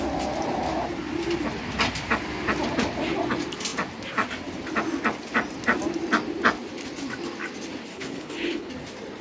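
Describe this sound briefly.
Low, coo-like domestic bird calls going on throughout.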